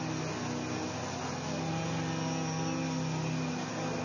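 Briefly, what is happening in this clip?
Two-stroke brush cutter (string trimmer) engine running steadily as grass is cut, its pitch wavering slightly as the throttle shifts.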